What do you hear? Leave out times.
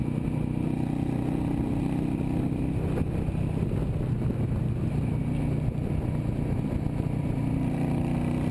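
Yamaha V-Star 650 Custom's V-twin engine running steadily at highway cruising speed, its pitch shifting slightly a few times with small throttle changes.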